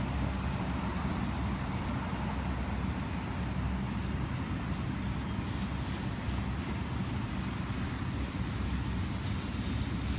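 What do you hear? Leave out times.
Double-stack intermodal freight train rolling past: a steady rumble of wheels on rails and cars.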